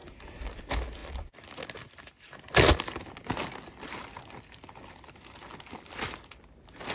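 Clear plastic food bags crinkling and rustling as they are handled, with one sharp, louder crackle about three seconds in.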